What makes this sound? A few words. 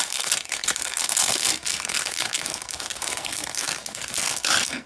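plastic bag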